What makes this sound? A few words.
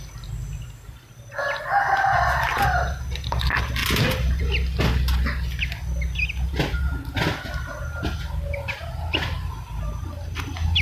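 rooster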